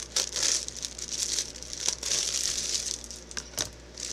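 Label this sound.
plastic bag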